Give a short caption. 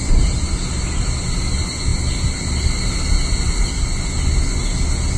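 A chorus of higurashi (Japanese evening cicada, Tanna japonensis) calling steadily.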